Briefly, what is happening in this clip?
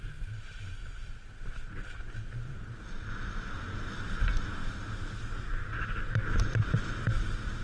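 Snowboard sliding and carving down a snow slope, its base hissing and scraping through the snow over a low rumble, as picked up by a camera worn by the rider.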